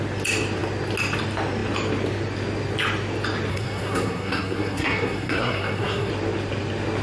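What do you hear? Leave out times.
Close mouth sounds of people chewing gummy candy.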